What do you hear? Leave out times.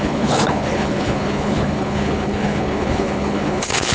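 MIG welding mild steel.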